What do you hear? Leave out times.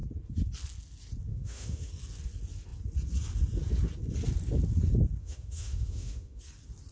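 Gusty low rumble of wind on the microphone, with footsteps and rustling in dry fallen leaves.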